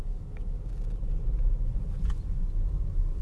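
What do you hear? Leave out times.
Steady low rumble of a car being driven, engine and tyre noise heard from inside the cabin.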